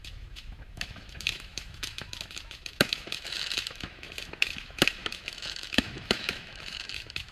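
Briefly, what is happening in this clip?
Fireworks going off all around: a dense, irregular run of bangs and crackles.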